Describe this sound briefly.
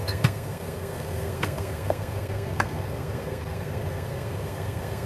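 Steady low mechanical hum, with a few light clicks of a metal spoon and a spatula against a nonstick pan of simmering tomato sauce.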